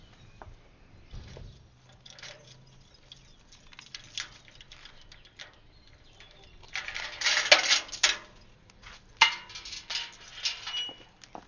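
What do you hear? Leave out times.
Keys jangling and iron rattling as a wrought-iron gate is unlocked and opened.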